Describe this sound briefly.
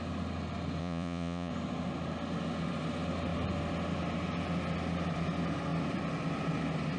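Cummins M11 10.8-litre inline-six turbo diesel of a Terex TA30 articulated haul truck running steadily at low revs as the truck moves slowly.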